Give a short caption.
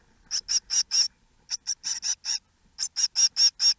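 Tit nestlings begging in a nest box.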